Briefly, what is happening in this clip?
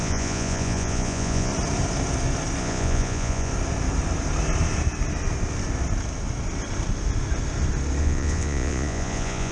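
Small sport motorcycle engine running on the move, its pitch rising and falling as it accelerates and eases off, with wind buffeting the microphone.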